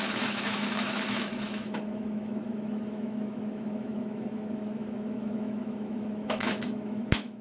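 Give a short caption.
Flux-core MIG welding with a Hobart Handler 120.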